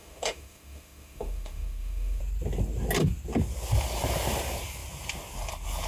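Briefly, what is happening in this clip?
Rummaging through things inside a car: a few sharp clicks and knocks.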